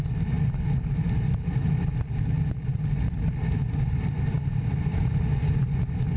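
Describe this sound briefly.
Steady, loud wind buffeting on a handlebar-mounted GoPro as a road bike descends at speed, a deep rushing rumble with no letup.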